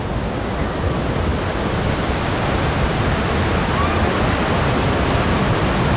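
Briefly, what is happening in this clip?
Steady rushing of beach surf mixed with wind buffeting the microphone.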